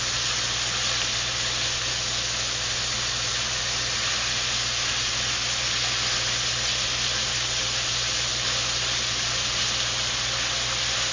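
Thinly sliced beef steadily sizzling as it fries in a frying pan.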